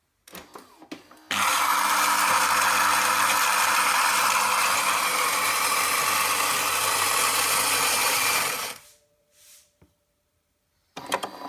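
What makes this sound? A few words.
coffee grinder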